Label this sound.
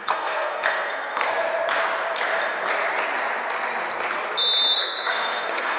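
crowd clapping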